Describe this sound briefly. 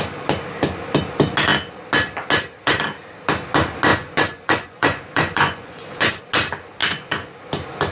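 Ball-peen hammer striking hot steel on an anvil while forging a knife blade, in quick runs of blows separated by short pauses. Each blow rings with a bright metallic ping from the anvil.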